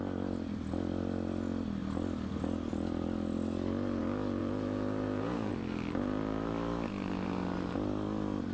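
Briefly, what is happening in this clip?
Yamaha Warrior 350 ATV's single-cylinder four-stroke engine, breathing through a custom Rossier exhaust, running under load. Its pitch rises and falls again and again as the throttle is opened and eased.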